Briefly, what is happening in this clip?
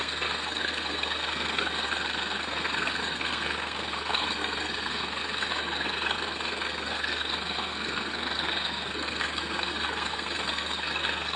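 Truck-mounted borewell drilling rig running steadily, its engine and air compressor driving a gush of water and spray up out of the newly struck bore.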